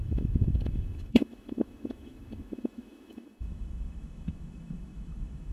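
Wind buffeting the camera microphone as a low rumble, which drops out for about two seconds midway. Scattered clicks of handling noise come through, with one sharp knock about a second in.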